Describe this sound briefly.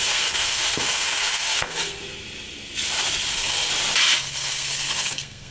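Two long bursts of loud hissing with shorter hisses around them, between sharp clicks and knocks of tools on a bike.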